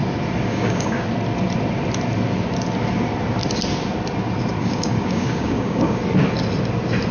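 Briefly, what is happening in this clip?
Handling noise: scattered small clicks and crinkles as a hand-held 3D-printed plastic assembly wrapped in a plastic bag is turned about.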